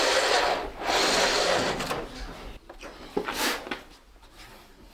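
OO gauge model railway coach pushed back and forth along the track by hand, its wheels rolling on the rails with a rushing rattle. There are two strokes of about a second each, then a shorter, fainter one partway through.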